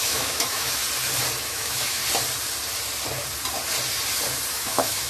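Mixed vegetables sizzling in oil in a metal kadhai as they are stir-fried with a perforated metal spatula, with several sharp scrapes and knocks of the spatula against the pan. The steady sizzle is the vegetables being sautéed until lightly roasted.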